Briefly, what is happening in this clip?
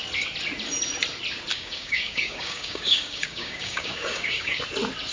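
Wet chewing, slurping and lip-smacking of peeled mandarin orange segments being eaten straight off the plate by mouth, many small clicks in quick succession, with birds chirping in the background.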